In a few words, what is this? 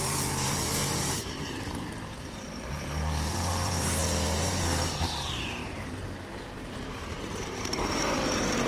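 lawn mower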